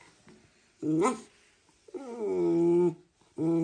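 Dachshund whining in drawn-out pitched calls: a short one about a second in, then a longer one that starts higher and slides down before holding steady, and another beginning near the end.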